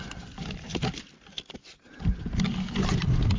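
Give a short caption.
Dry leaves, sticks and bark rustling and scraping close to the microphone in irregular bursts as a man crawls and reaches between logs, with heavy, grunting breaths of effort.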